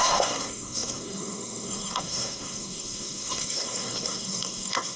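Insects buzzing in a steady high drone, with a few sharp clicks from handling the rod and baitcasting reel: one about two seconds in and a louder one near five seconds.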